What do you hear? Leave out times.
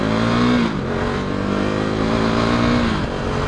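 Motorcycle engine pulling away, its pitch rising and dropping back through a few gear changes.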